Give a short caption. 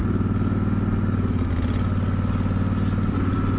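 Engine of an AGI auger starting up and running steadily at throttle, driving the auger that moves the fertilizer blend.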